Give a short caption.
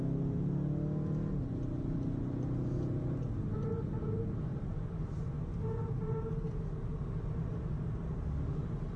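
Volkswagen Golf accelerating hard from inside the cabin: the engine climbs in pitch through the gears.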